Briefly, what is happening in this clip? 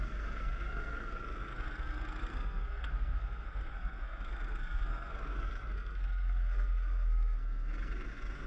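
Go-kart engine running hard, heard from a camera mounted on the kart, its pitch rising and falling with the throttle through the corners. A heavy low rumble of wind buffeting on the microphone runs underneath.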